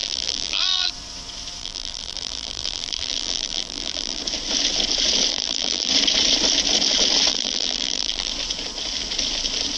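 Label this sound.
horses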